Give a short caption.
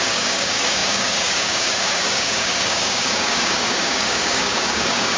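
Steady rush of water tumbling over boulders in a rocky stream, an even hiss that does not change.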